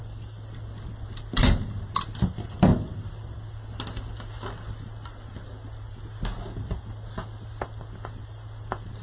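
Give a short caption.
Burlap and mesh wreath pieces rustling and crinkling as hands tuck them into a wreath board, with a few sharp clicks and knocks, two of them loudest, over a steady electrical hum and hiss.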